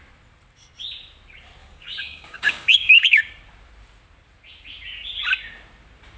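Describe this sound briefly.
Caged red-whiskered bulbul singing.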